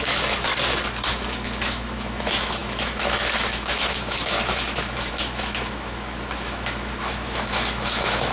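Scissors snipping open a plastic packet, with the packet crinkling as it is handled: a dense run of small crackles and rustles that thins out past the middle and picks up again near the end.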